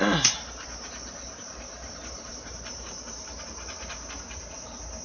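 Handheld torch flame hissing steadily as it is played over a wet acrylic pour.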